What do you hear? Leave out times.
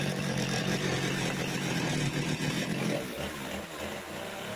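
Husqvarna two-stroke petrol chainsaw cutting through wooden boards.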